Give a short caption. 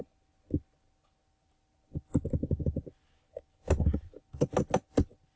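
Computer keyboard typing: quick runs of sharp keystroke clicks broken by short pauses.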